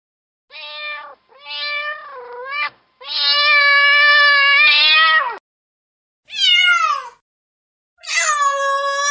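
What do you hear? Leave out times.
Domestic cat meowing: about fifteen separate meows with short silences between them, varying in length and pitch.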